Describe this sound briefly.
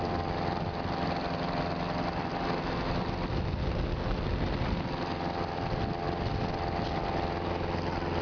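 Ultralight trike's engine running steadily at an even speed, with no rise or fall in pitch.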